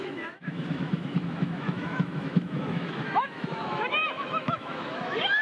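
Football stadium ambience: a low murmur of voices with scattered short shouts from players on the pitch, broken by a brief sudden gap about half a second in.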